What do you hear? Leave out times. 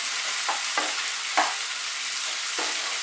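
Chopped tomato and onion sizzling in hot mustard oil in a non-stick kadai.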